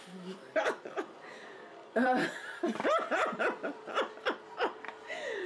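A woman laughing in short, choppy bursts that come thickest in the middle, over a faint steady hum.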